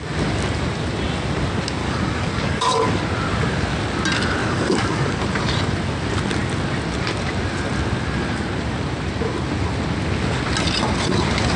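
Large aluminium pot of water at a rolling boil over a wood fire: a steady bubbling hiss. A few short clicks and knocks cut through it, about two and a half to four and a half seconds in and again near the end.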